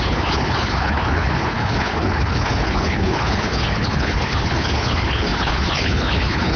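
Steady outdoor background rumble of a street, with faint high bird chirps scattered through the middle.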